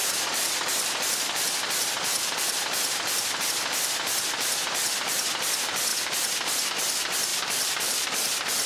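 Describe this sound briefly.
Signature folder-gluer running six-bottle carrier cartons through its belts.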